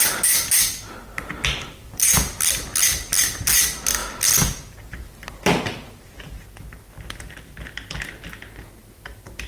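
Ratchet handle with a T30 Torx bit clicking as it undoes the Torx bolts on a Wabco air suspension compressor: a short run of clicks at the start, a longer run of about three clicks a second from about one and a half seconds in, and one last click near six seconds. After that only faint handling sounds.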